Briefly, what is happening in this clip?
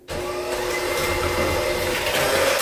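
Electric hand mixer beating an egg into creamed butter and sugar in a plastic bowl: two light knocks early.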